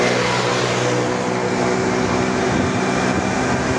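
A motor vehicle on the move: a steady engine hum over an even rush of road noise.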